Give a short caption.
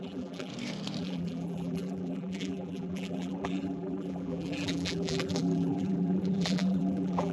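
Paper cover being peeled and handled on a cardboard honeycomb insect carrier: intermittent crinkling, scraping and sharp little clicks, with a few louder snaps spread through. A steady low hum runs underneath.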